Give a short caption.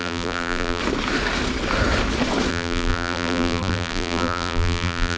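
Mountain bike rolling along a dirt trail: a steady rumble of tyres and trail, with wind buffeting the microphone.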